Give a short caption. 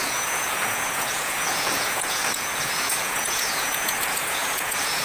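Steady hiss of rain.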